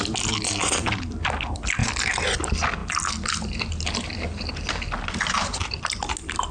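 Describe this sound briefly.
Close-miked eating: crunchy bites of food and chewing, a steady run of irregular crackling clicks.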